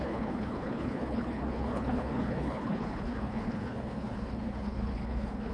向山遊客中心, Nantou County - Bird and traffic sounds
Bird and traffic sounds
Zoom H2n MS+XY